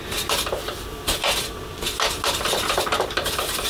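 Paintbrush working paint in a plastic watercolour palette, mixing a diluted orange. It gives a handful of faint, irregular light clicks and taps.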